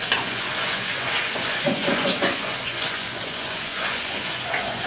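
Marinated chicken pieces sizzling in a hammered wok while a wooden spoon stirs them, with scattered scrapes and knocks of the spoon against the pan. The chicken is being seared until it cooks through and changes colour.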